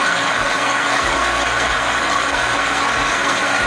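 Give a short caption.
Metal lathe running with a knurling tool pressed into the spinning steel workpiece while a brush scrubs the knurled surface to clear the chips: a steady mechanical whir with a hiss over it.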